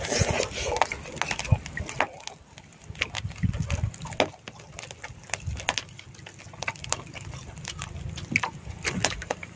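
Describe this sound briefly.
Scattered sharp clicks and light taps from hands pulling apart small grilled squid on a wooden board.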